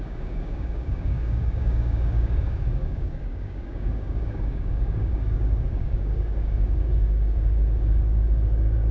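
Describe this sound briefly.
A car driving on a dirt road.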